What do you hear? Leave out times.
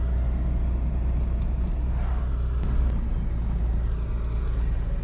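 In-cabin sound of a BMW E30 with a swapped SR20DET turbocharged four-cylinder engine, running steadily at a light cruise under road rumble.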